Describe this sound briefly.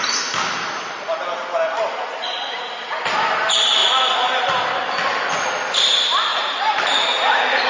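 Basketball dribbled and bouncing on a hardwood gym floor, with players' shouts and brief high squeaks, echoing in a large hall.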